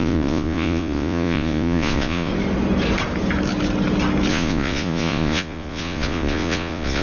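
Socket ratchet wrench clicking in irregular spells as it turns the nut on a puller, pressing an old cutless bearing out of a sailboat's propeller-shaft strut. A steady low hum runs underneath and dips briefly about two-thirds of the way through.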